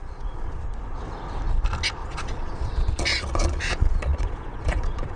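Finches at a balcony bird feeder: a few short fluttering and rustling bursts, about one and a half and two and a half seconds in, over a low steady rumble.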